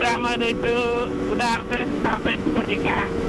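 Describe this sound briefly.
Kawasaki ZX-25R 250 cc inline-four engine heard from the rider's seat, running at a steady cruise, its note drifting gently up and down in pitch with small throttle changes.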